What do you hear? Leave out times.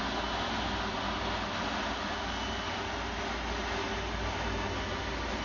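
Airbus A330-200's twin jet engines running at taxi power.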